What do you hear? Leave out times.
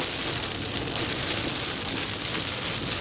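Heavy rain pelting a moving car's windshield and roof, heard from inside the car, steady throughout and mixed with tyre hiss on the wet road.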